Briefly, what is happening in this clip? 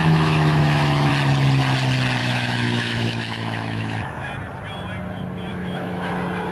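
Propeller aircraft engine droning steadily.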